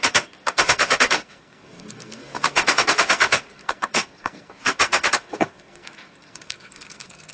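Ratcheting screwdriver clicking in quick runs of about ten clicks a second, five or six short bursts, as screws are backed out of a jig saw's gear housing. The clicking stops a little past the middle.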